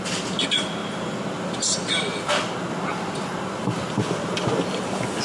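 A steady low hum inside a stopped car, with faint voices, a few light clicks and two sharper knocks about three and a half seconds in.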